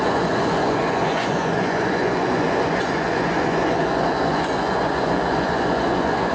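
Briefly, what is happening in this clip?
Canadian National GE diesel-electric freight locomotives sitting at idle, their engines and cooling fans giving a steady, even drone.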